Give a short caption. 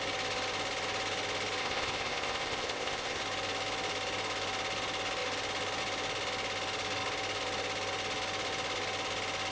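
Steady mechanical running noise with a low hum, hiss and a constant high whine, unchanging throughout.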